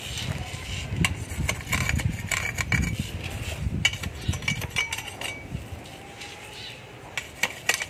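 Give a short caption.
Hand work on a bamboo fishing rod.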